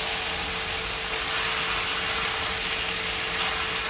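Vegetables and masala paste frying in oil in a kadai over a low gas flame while being stirred with a wooden spatula: a steady sizzling hiss, with a faint steady hum underneath.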